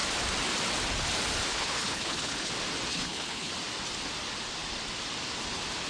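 Gusty wind blowing on an outdoor microphone: a steady rushing hiss over a low, uneven rumble that rises and falls with the gusts.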